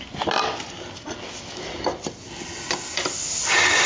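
A sharp knock about half a second in and a few light clicks, then near the end a hot horseshoe held against the trimmed hoof starts to sizzle with a steady hiss as it burns into the horn during hot fitting.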